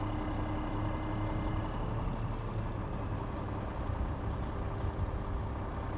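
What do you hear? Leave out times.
Heavy tow truck's diesel engine running steadily.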